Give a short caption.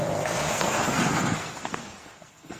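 A large tree falling and crashing down, branches breaking.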